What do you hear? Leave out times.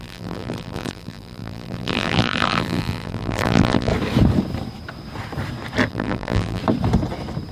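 A few irregular scraping and rustling sounds in a small room.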